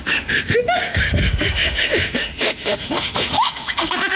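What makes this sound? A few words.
laughter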